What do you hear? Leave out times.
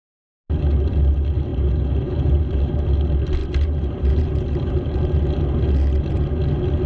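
Bicycle-mounted camera riding along a road.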